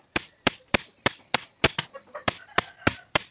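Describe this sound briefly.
Hand hammer striking a red-hot steel blade on an anvil.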